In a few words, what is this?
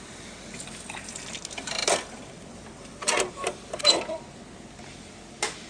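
vending machine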